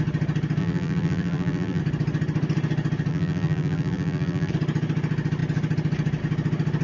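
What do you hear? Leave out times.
Small outrigger fishing boat's engine running steadily at cruising speed.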